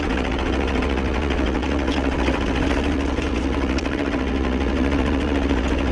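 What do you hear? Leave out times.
Excavator diesel engine running under load while a hydraulic reciprocating cutter bar on its boom chatters rapidly, its toothed blade shearing through brush and small trees.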